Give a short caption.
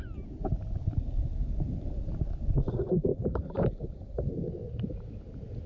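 Muffled underwater sound of water moving past a diver's camera housing, low and steady.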